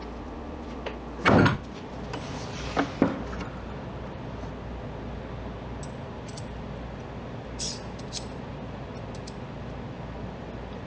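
Workshop room tone with a steady low hum, broken by one heavy knock about one and a half seconds in, two sharp clicks a second or so later, and a few light taps and ticks later on, as of things being handled and set down.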